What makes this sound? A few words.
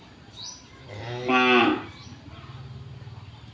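cow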